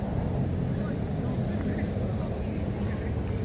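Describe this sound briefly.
Steady wind rumble on the microphone.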